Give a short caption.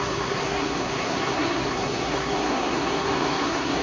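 Norwood LumberPro HD36 portable band sawmill's engine running steadily under load while its band blade cuts through a log.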